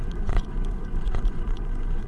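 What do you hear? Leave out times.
Muffled rumble and frequent rattling knocks of a bicycle rolling over rough, wet road, picked up through the bike mount by an action camera sealed in a waterproof case.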